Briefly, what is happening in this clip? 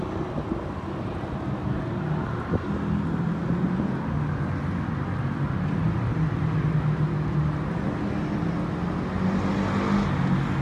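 Diesel engines of heavy tractor trucks hauling lowboy trailers, running and pulling away slowly.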